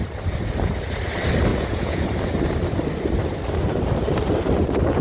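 Sea waves washing onto the beach, with wind buffeting the microphone in a low rumble. The wash swells about a second in.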